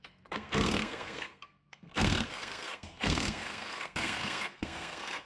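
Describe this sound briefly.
Battery-powered impact wrench on a socket extension, spinning out the 12 mm bolts that hold down a J32 V6's intake manifold.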